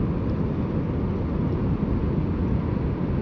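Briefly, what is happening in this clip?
A steady low rush of wind buffeting the microphone, mixed with the distant roar of ocean surf.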